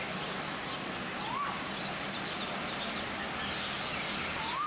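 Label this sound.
birds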